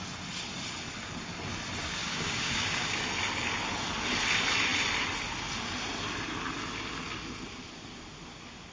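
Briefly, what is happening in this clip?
A passing vehicle.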